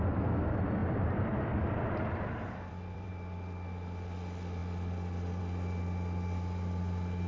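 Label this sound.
jet engine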